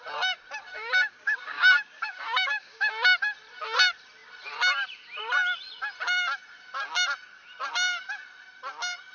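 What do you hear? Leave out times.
A flock of geese honking.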